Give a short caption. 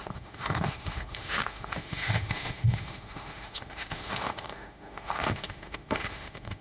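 Pages of a small glossy booklet being turned by hand: intermittent paper rustles and flicks.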